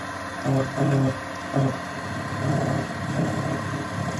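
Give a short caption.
Small bench drill press running with a milling bit, cutting metal as the workpiece is fed very slowly under it. A steady motor whine runs under uneven cutting chatter.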